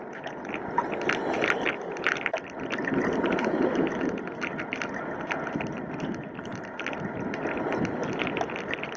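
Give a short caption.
Bicycle riding heard from a handlebar-mounted camera: tyres rolling over gravel and rough pavement, with a constant patter of clicks and rattles from the bike and mount. Rushing wind noise swells up a few times.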